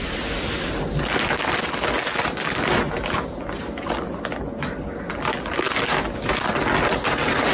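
Clear plastic poly bag crinkling and crackling in irregular bursts as it is handled, opened and the sweatpants are pulled out, with sharper crackles about two and a half seconds in and again about five and a half seconds in.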